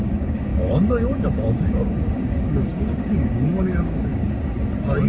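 Mostly speech: a man talking in Japanese inside a car, over the car's steady low cabin hum.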